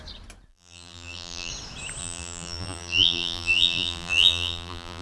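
Songbird singing, a string of high chirps with three loud repeated notes in the middle, over a low steady outdoor background. The sound drops out briefly about half a second in.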